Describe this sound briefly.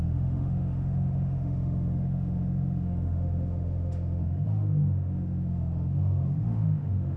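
Audi A4's engine running at a steady idle.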